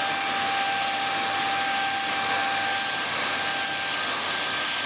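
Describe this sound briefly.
Electric HawkForce paint spray gun running steadily as it sprays ceiling paint: a motor whine over a strong airy hiss.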